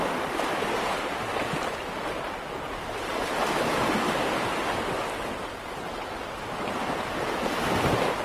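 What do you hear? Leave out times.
Baltic Sea waves breaking and washing up a sandy beach.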